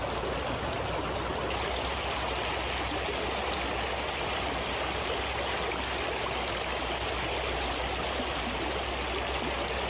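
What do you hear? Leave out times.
Shallow, rocky stream running steadily over stones.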